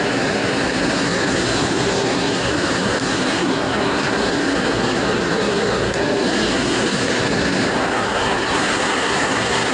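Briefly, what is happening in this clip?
Water pouring over a low river dam weir and churning below it.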